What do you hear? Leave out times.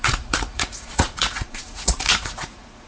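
Long fingernails tapping and clicking on tarot cards and the mat they lie on.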